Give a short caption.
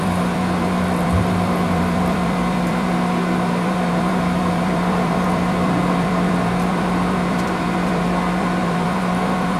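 Milling machine spindle running steadily with a constant hum while a drill is fed into steel spacer blocks, with a few faint knocks along the way.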